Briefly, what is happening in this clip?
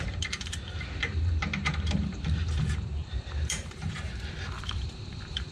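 Metal clicks and clinks of a wrench working a rear brake caliper bolt loose, coming irregularly.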